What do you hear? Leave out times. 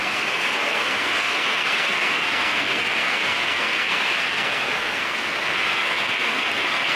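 Heavy rain, a steady even hiss, heard from inside a workshop.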